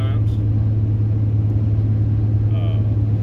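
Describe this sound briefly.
Steady low drone of a truck's engine and road noise heard from inside the cab while driving, holding an even level throughout.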